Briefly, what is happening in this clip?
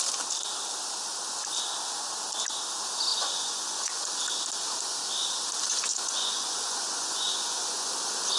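Small bird bathing in a shallow plastic tray of water.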